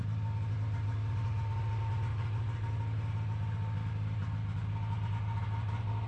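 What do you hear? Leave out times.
Lynx snowmobile engine running at a steady idle.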